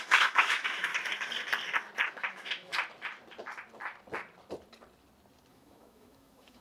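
A small audience applauding, the claps thinning out and dying away about four and a half seconds in.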